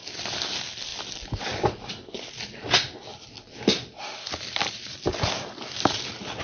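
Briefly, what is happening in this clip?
Gloved hands pressing, squeezing and tossing a heap of powdered gym chalk in a tub.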